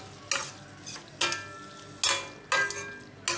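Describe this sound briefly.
Steel spoon stirring okra curry in a stainless steel kadai over a faint sizzle, knocking and scraping against the pan.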